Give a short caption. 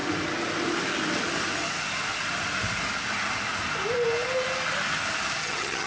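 Lionel O-gauge toy trains running on three-rail track: a steady whir and rumble from the locomotive motors and the wheels on the rails.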